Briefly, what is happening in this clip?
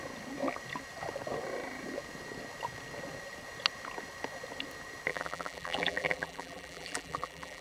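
Underwater ambience through a compact camera.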